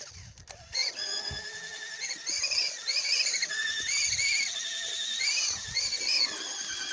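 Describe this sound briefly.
Electric drill spinning a wooden dowel in a water trough to wind up algae slime: a high motor whine that wavers in pitch as the load changes, dipping briefly a couple of times.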